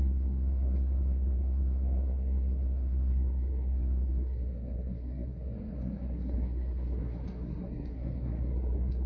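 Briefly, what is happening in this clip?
Passenger train heard from inside the carriage, running along the track with a steady low rumble.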